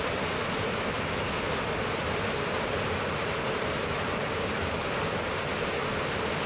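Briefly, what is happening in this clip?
Waterfall pouring over a rock ledge into a plunge pool: a steady rush of falling and churning water with no breaks.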